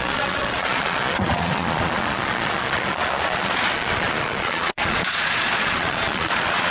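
Ice hockey play on a rink: skates scraping the ice, with sharp clacks of sticks and puck and a thud about a second in. The sound cuts out for an instant about four and a half seconds in.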